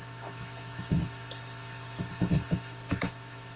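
Steady low electrical hum with a few soft low thumps, and a sharp computer-mouse click about two and a half seconds in.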